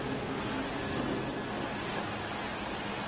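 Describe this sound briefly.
Double-cut band headrig sawing a log as the log carriage runs along its track: a loud, steady machine din with a faint high whine, broken by several sharp knocks and clanks.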